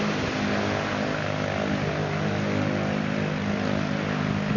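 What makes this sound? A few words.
engine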